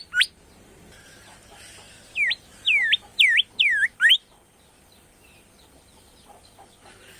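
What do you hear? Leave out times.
A caged bimoli (brown-breasted bulbul) singing.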